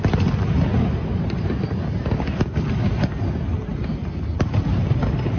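Aerial fireworks shells bursting in quick succession: a continuous rumble of booms with sharp cracks scattered through it.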